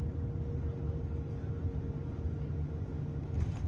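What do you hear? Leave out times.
Airbus A300 cabin noise during landing: a steady low rumble of the engines and airframe.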